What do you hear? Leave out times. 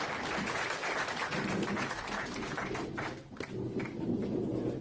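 Lecture-hall audience applauding.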